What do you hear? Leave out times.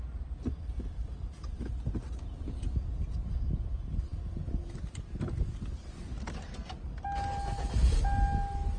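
Inside a 2011 Kia Sorento's cabin: a low steady hum with scattered small clicks.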